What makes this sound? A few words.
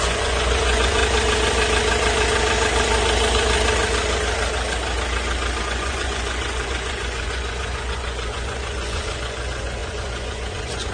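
truck engine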